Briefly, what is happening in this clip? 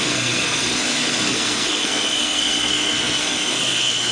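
DeWalt DCPW550 20V cordless power cleaner spraying on its high setting: the battery-driven pump's steady whine under the hiss of the water jet blasting caked mud off a plastic ATV fender.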